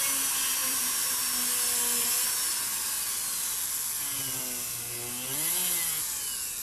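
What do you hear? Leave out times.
Foredom flex-shaft rotary carver spinning a green cone-shaped abrasive bit against wood, a high whine.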